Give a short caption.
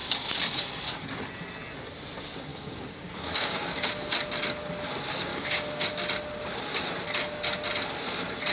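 Ricoh copier's finisher running, feeding and ejecting paper with rapid clicking and rustling over a steady mechanical hiss.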